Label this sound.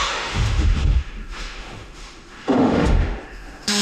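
power tool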